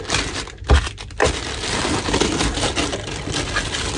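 Clear plastic bag crinkling and rustling as a boxed solar charge controller is handled and unwrapped, with two sharp knocks about a second in.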